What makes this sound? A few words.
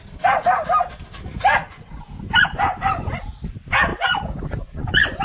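dog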